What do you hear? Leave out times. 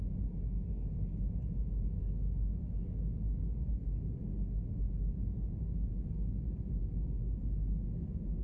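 Steady low rumble inside the cabin of an Airbus A320 on final approach: engine and airflow noise heard from a window seat over the wing.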